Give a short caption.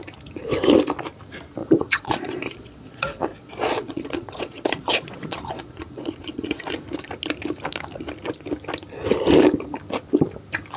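Close-up eating: chewing and slurping spoonfuls of okroshka, a cold soup, between bites of sausage sandwich. Many small wet smacks and clicks.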